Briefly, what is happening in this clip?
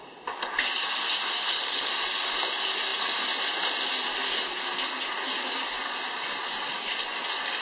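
Kitchen faucet running into a sink as a plastic racking tube is rinsed of sanitizer.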